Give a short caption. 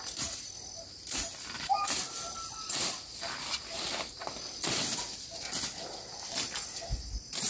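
Machete slashing through grass and weeds.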